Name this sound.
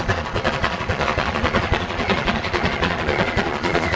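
steam train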